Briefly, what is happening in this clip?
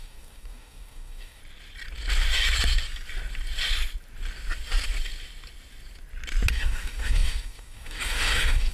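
Skis scraping and hissing over snow in repeated swells as the skier turns, over a low wind rumble on the microphone.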